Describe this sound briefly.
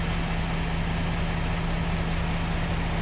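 Heavy truck's diesel engine running steadily at low, unchanging revs, a deep even hum heard from inside the cab, with a steady hiss above it.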